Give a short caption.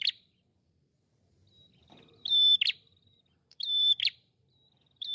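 Red-headed tailorbird (prenjak kepala merah) calling over and over.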